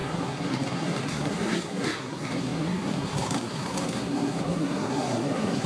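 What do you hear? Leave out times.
A pack of stock car engines racing on a short oval, several running at once, their pitch rising and falling as the cars pass close by and pull away. The sound is loud and continuous.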